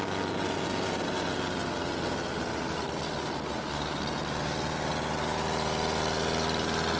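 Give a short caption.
A motor engine running continuously, its pitch drifting slowly up and down.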